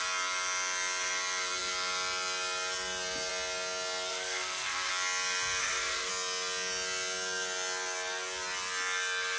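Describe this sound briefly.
Electric shaver running steadily as it is drawn over a buzzed scalp: one unbroken, even-pitched hum.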